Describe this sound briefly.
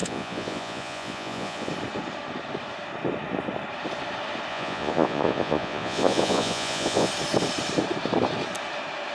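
Electric freight locomotives working a short train up a steep mountain grade with banking locomotives pushing. The locomotives make a steady mechanical drone with a faint high whine, swelling louder now and then.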